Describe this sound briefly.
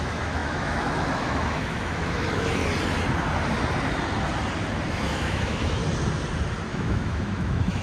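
City road traffic.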